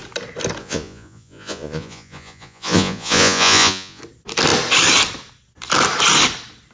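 Milwaukee cordless impact driver with a Torx 25 bit hammering out the bolts of a snowmobile's plastic dash panel in three short bursts, each under a second, about a second apart. A few light clicks and taps come before them.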